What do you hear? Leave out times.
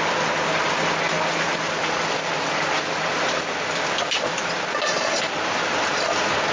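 Cooking sounds.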